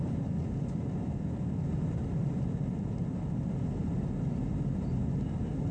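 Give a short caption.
Airbus A321 jet engines and airframe heard inside the passenger cabin as a loud, steady rumble while the airliner rolls along the runway for takeoff.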